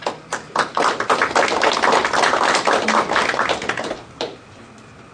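A group of people clapping. It starts with a few scattered claps, builds into dense applause about a second in, and dies away about four and a half seconds in.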